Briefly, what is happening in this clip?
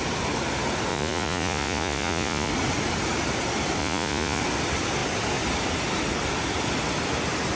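Steady rush of a waterfall, San Antonio Falls pouring onto the rocks and the stream below, growing slightly louder as it is approached.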